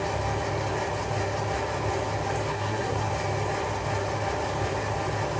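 Machinery in a honey extraction room running steadily with a constant low hum.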